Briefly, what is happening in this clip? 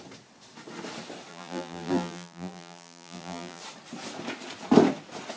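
Travel gear being packed into a backpack: rustling of fabric and bags with irregular soft thumps.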